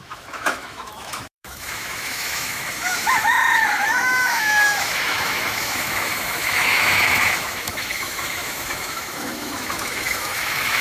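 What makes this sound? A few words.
rooster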